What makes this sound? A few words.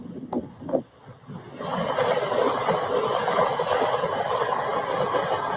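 vehicle wind noise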